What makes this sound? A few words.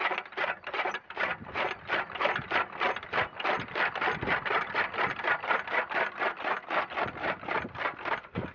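chaff cutter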